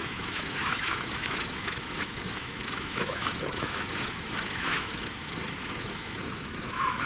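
Cricket chirping: a steady run of short, high-pitched chirps, about two a second.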